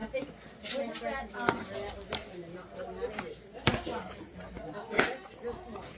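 Snap latches of a hard plastic first aid kit case being worked open by hand, with several sharp plastic clicks and knocks; the sharpest come about four and five seconds in.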